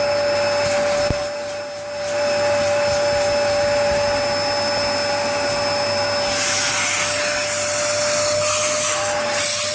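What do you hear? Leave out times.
Vacuum cleaner running, with a steady motor whine over rushing air.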